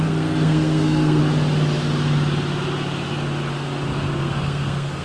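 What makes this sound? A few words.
engine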